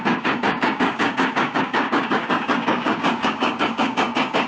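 Steam locomotive running, its exhaust chuffing in quick, even beats of about six a second.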